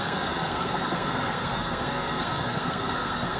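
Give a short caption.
Well pump system running steadily just after cutting in: a faint, even hum of water being pushed into the pressure tank, with a few thin high whine tones and a couple of faint ticks. The pressure is climbing from the cut-in toward the 50 PSI cut-out of the 30/50 pressure switch.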